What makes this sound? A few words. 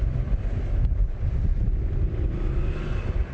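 SUV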